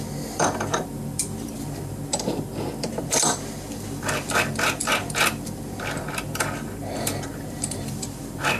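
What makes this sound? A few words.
metal parts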